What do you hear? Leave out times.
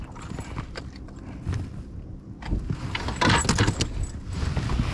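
Irregular knocks, clicks and clatter of fishing gear being handled on a plastic kayak.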